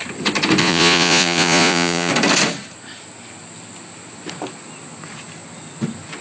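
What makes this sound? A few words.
tonneau cover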